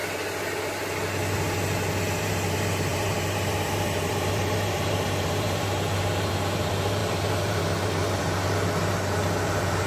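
Heavy diesel earthmoving and drilling machinery running steadily: a constant low engine drone with a hiss over it, growing a little louder about a second in.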